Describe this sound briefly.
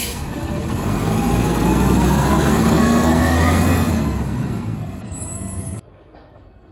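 Autocar ACX garbage truck with a McNeilus Meridian front-loader body working: the diesel engine revs up and down several times to drive the hydraulics, with a whine that rises and falls in pitch as the loader arms work, and a few short air hisses.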